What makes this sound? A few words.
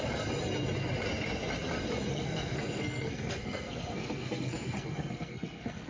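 passenger train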